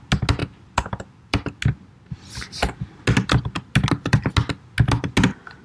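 Typing on a computer keyboard: quick, irregular runs of keystroke clicks with a short pause about two seconds in.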